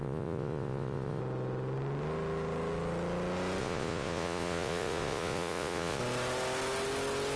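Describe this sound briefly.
Turbocharged BMW E36 M3 straight-six running a dyno pull on a Dynapack hub dyno: the revs climb and hold briefly.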